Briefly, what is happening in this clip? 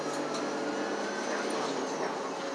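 Los Angeles Metro city bus driving, heard from inside the cabin.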